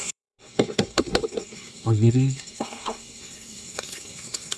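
Crickets chirping steadily, with small clicks and crackles of eggshell being peeled off a hard-boiled egg. A brief voice comes in about two seconds in.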